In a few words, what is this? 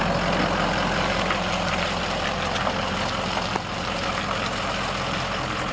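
diesel truck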